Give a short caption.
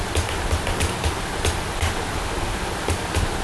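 Typing on a computer keyboard.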